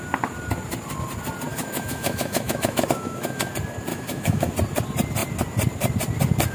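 Chef's knife chopping garlic cloves on a wooden cutting board: the blade knocks on the wood, a few scattered strokes at first, then a steady, rapid run of about four or five a second.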